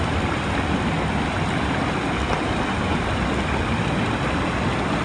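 Shallow mountain brook running over rocks: a steady rush of moving water.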